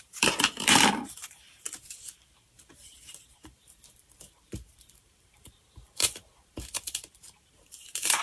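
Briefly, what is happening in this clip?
Paper scrap strips being torn by hand in several short bursts.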